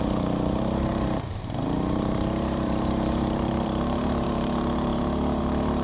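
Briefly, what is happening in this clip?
Four-wheeler (ATV) engine running steadily under throttle while towing a rider on a rope through snow.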